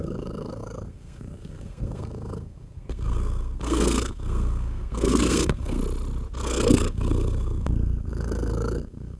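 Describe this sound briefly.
A domestic cat purring with a low steady rumble.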